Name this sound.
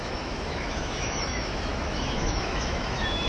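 bird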